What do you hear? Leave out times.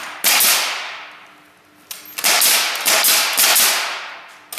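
Pneumatic coil nailer firing nails into wooden pallet boards and blocks: about eighteen sharp shots in quick runs.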